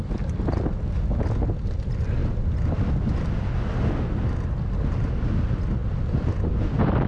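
Wind buffeting the microphone of a camera on a bicycle climbing a steep road: a steady low rumble, with a broader rushing hiss swelling in the middle.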